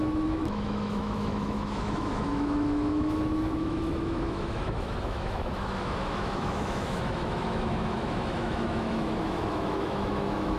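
Riding a shared electric scooter: a steady rush of wind and road noise, with a low motor hum that climbs slowly in pitch and drops back several times.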